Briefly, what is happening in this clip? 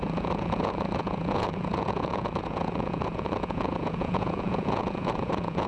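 Aeroprakt Foxbat light aircraft's engine and propeller running steadily in cruise flight, a constant drone with an even pitch.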